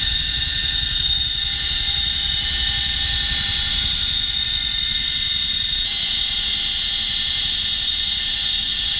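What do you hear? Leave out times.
Cabin noise of a CH-47 Chinook helicopter in flight: a steady, loud, high-pitched whine from its rotor transmissions over a low rumble.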